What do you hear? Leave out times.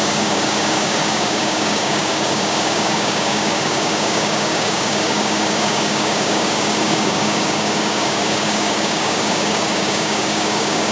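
Airliner cabin noise in flight: a steady rushing hiss of engines and airflow with a low, even hum underneath, unchanging throughout.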